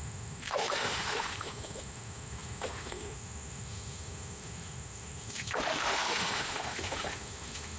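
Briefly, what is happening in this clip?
Outdoor ambience of running water with a steady high-pitched insect drone.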